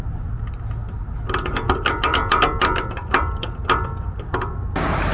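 Irregular metallic clicking, several clicks a second, from the 8th-gen Honda Civic's driver-side inner CV joint as the axle is worked, a joint the owner believes has burst and flung out its grease. The clicking starts about one and a half seconds in and stops shortly before the end.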